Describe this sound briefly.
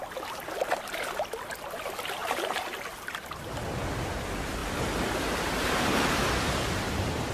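Rushing water and surf rising and falling in slow swells.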